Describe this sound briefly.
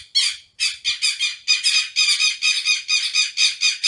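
Southern lapwing calling.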